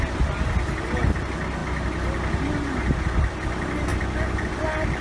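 Vehicle engine idling with a steady low rumble, with a few faint short tones that rise and fall in pitch over it.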